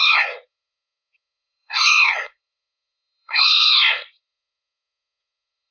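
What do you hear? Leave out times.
A day-old kitten meowing over and over, calling for its mother.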